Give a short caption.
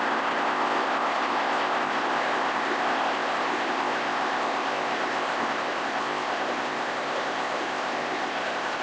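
Shallow river rushing over stones in a steady, even wash.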